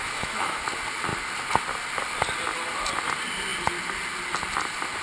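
Footsteps of people walking on a cave walkway: light irregular steps and knocks, about two a second, over a steady hiss.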